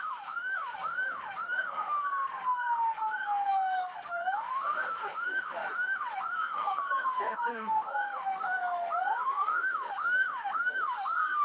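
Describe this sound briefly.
Two emergency vehicle sirens sounding together.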